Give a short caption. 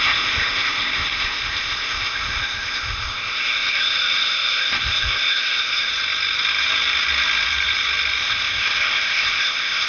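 Kid kart engine running, heard from the kart itself with wind rushing past the microphone; the engine note rises and falls through the corners.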